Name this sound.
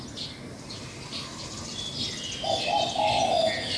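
dove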